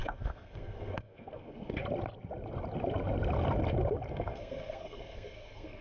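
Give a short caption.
Muffled underwater sound heard through a GoPro's waterproof housing: surging water and divers' regulator bubbles over a steady hum, swelling louder and fading several times, with scattered light clicks.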